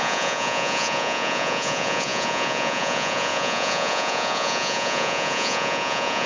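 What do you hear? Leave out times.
Colchester Master 2500 metal lathe running while a twist drill in the tailstock is fed into the spinning steel hex bar, under the hum of a rotary phase converter. A steady mechanical drone with a thin held whine.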